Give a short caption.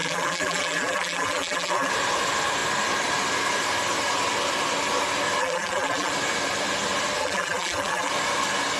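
Handheld hair dryer running at one steady setting: a continuous rush of air with a faint steady hum from its motor.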